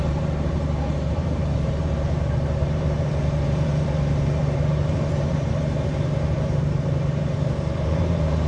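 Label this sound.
bulldozer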